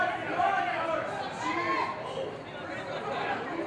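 Several people's voices calling out and talking over one another, no single voice clear.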